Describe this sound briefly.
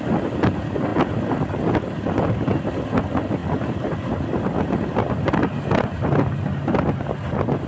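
On-board sound of a motorcycle being ridden: the engine running under way with wind rushing over the microphone.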